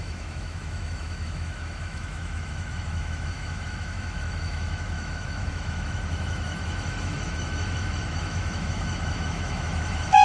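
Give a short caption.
A Florida East Coast diesel locomotive sounds its horn for a grade crossing in four blasts: long, long, short, long. Meanwhile the crossing bell rings steadily, and the rumble of the approaching diesel engine grows.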